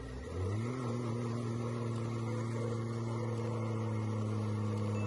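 4x4 truck engine revving up sharply about half a second in and then held steady at high revs under load, pulling against a tow strap.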